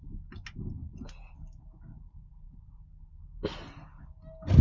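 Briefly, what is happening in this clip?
Metal parts being handled and set down: a scatter of sharp clicks and taps.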